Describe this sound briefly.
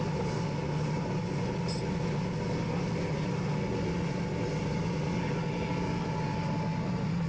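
Brass-melting pit furnace running with an even, loud roar, a steady low hum and a constant high whine.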